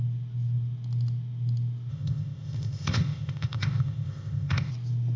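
Typing on a computer keyboard: scattered keystrokes, with two louder strikes about three and four and a half seconds in, over a steady low hum.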